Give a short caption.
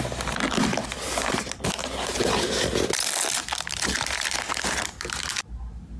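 Packing tape pulled off a cardboard box and a clear plastic dessert tray and wrapper handled, a dense crinkling and crackling.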